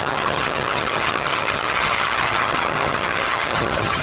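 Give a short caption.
Steady engine and wind-and-road rush of riding at speed along a highway.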